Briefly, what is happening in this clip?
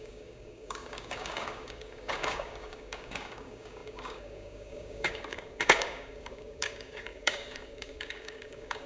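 Clicks and knocks of plastic parts being turned and snapped together on a Dyson ball upright vacuum.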